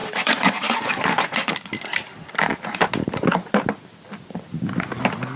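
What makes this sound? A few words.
packaging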